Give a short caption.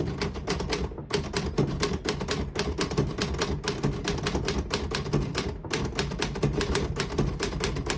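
A 1940 Royal KMM manual desktop typewriter being typed on.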